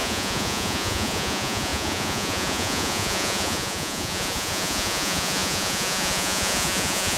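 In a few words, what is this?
waterfall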